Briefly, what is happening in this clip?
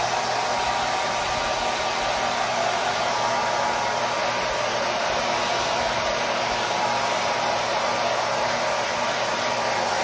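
Small handheld hair dryer running steadily on high, a constant rush of air with a faint motor whine, drying wet paint.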